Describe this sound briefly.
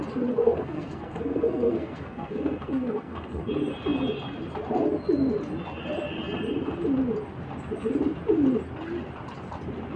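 Domestic pigeons cooing, a steady run of short, low calls from several birds overlapping one another.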